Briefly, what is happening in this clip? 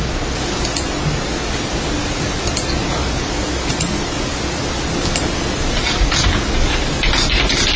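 Typing on a computer keyboard: a few scattered key clicks.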